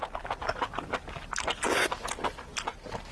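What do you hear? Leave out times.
Close-up eating sounds: a person slurping stringy noodle-like food off chopsticks and chewing it, with wet lip smacks and clicks.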